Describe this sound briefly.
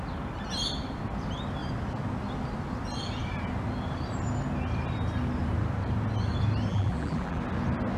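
Light rain falling steadily over a low rumble.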